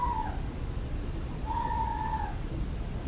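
Two short pitched animal calls over a quiet room: the first, under half a second in, rises and falls; the second, about one and a half seconds in, is longer and nearly level.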